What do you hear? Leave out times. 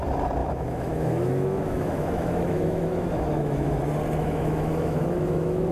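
Polaris snowmobile engine running under way.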